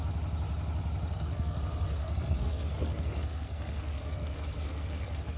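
A 2020 Chevy Silverado's engine idling steadily, its serpentine stretch belt squealing. The belt is worn and has a small tear, and the squeal comes from the belt rather than a pulley.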